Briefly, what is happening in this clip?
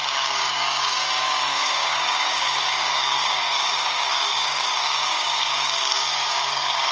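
Farm tractor engine at full throttle under load, pulling a weight sled.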